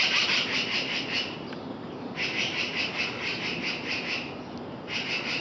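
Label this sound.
bird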